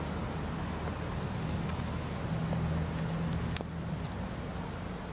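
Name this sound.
traffic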